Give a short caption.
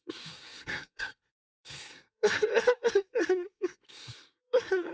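A person crying: broken, wavering sobs cut into short bursts, with sharp gasping in-breaths between them.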